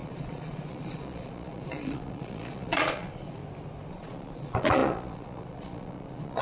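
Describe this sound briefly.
Kitchenware clattering and clinking.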